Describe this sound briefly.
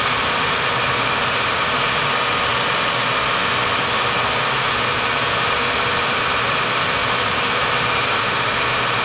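Steady hiss with a low electrical hum and no other sound: the empty sound track of an old home-movie transfer.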